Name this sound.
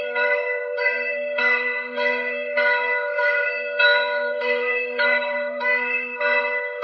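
church bell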